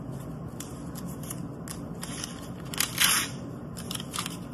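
Protective paper wrap being peeled off Apple's 35 W dual-port power adapter by hand: soft crinkling and small clicks, with one louder rustle of the paper about three seconds in.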